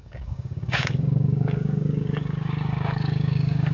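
A small engine running steadily with a low, fast-pulsing hum. It grows louder over the first second and then holds level. A single sharp click comes about a second in.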